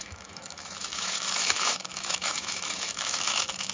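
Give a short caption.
Packaging handled by hand: plastic wrapping crinkling and tearing, with rustling and clicks of cardboard and a nylon throwing-axe sheath.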